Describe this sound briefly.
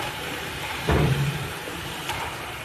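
Marinated chicken pieces sizzling steadily in hot oil in a pan.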